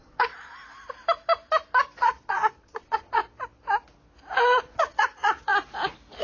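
A person laughing in quick, short bursts, in two bouts of giggling.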